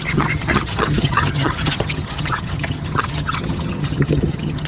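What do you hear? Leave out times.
Canada geese and mallard ducks feeding close by: many irregular short clicks of bills pecking and dabbling at seed on wet, icy ground, with occasional duck calls.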